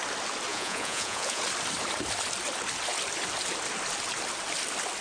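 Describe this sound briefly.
Rushing water of a small river rapid splashing around a moving canoe, a steady loud wash.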